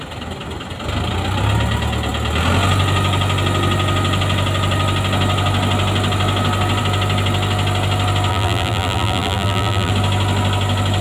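Large farm tractor's diesel engine running, throttled up in two steps about 0.8 and 2.5 seconds in, then holding a steady, loud pull as the tractor climbs a lorry's loading ramp.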